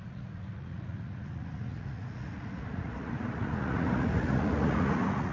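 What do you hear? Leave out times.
Road traffic: a steady hum of cars, with several cars passing that swell and fade.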